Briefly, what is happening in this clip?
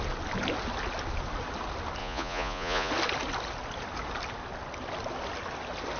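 Aquarium bubbling: an air-driven double sponge filter and an air stone sending bubbles up to break at the water surface, with irregular splashing and trickling over a faint steady hum.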